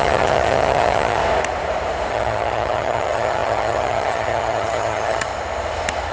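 A pair of coupled ET22 electric locomotives running without a train, rolling away along the track. The wheel-and-rail rumble fades gradually, and a few sharp clicks come through it.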